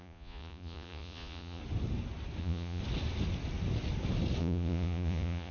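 Mercedes-Benz W124 driving on a snow-covered road, heard from the car: a loud low rumble of engine, tyres and wind noise on the microphone that grows louder about two seconds in.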